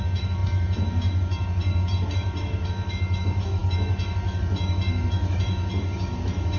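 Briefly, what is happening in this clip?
Union Pacific diesel locomotive leading a freight train on the approach: a steady low engine rumble that grows gradually louder as it draws near.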